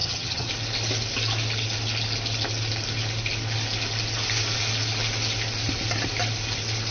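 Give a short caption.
Paneer cubes sizzling in hot oil in a kadai, a steady frying hiss with many fine crackles, over a steady low hum.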